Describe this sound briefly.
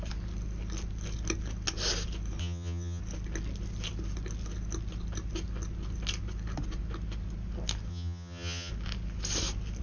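Close-miked biting and chewing of a burger with lettuce: wet, crisp crunching and smacking.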